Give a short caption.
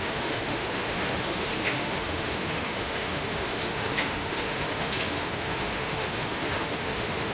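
Soft rain falling steadily on a tin roof.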